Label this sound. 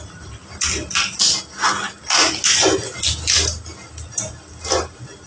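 banana leaf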